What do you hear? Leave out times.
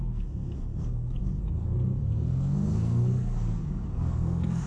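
Straight-six car engine with a valved exhaust running and revving, its pitch rising and falling several times.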